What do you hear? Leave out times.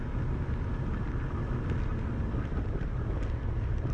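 Snowmobile running steadily at speed, its engine and track noise mixed with heavy wind buffeting on the microphone, most of the sound a constant low rush.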